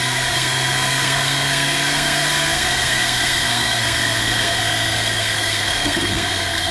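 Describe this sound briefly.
Formula Ford single-seater's engine heard from the cockpit while the car is driven on track.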